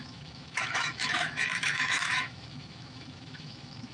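Loose plastic LEGO pieces clicking and clattering against one another as hands rummage through a pile on a tabletop: a flurry of light clicks lasting about a second and a half, starting about a second in.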